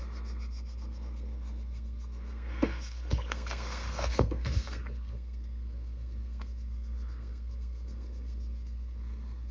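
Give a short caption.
Colored pencil being stroked across a coloring-book page, a faint steady scratching.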